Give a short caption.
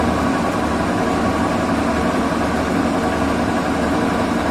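Bosch Serie 8 front-loading washing machine running steadily in its final rinse-and-spin stage, the drum turning with water inside: a continuous motor and drum hum with a low, uneven throb underneath.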